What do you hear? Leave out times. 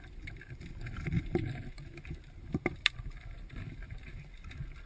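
Water heard through a camera held underwater: muffled gurgling and sloshing.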